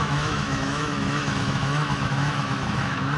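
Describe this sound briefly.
Polaris RMK Khaos 850 snowmobile's two-stroke twin engine revving hard, its pitch rising and falling again and again as the sled works through deep powder.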